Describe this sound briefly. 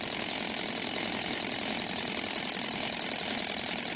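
Model Stirling engine with a helicopter-style rotor, running steadily on an alcohol burner: a fast, even mechanical whirring clatter that keeps the same pace throughout.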